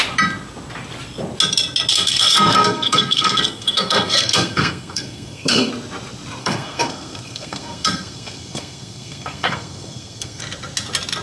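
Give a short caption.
Small metal parts of a sway bar end link (cup washers, bushings, bolt) clicking and clinking as they are handled and fitted under the truck.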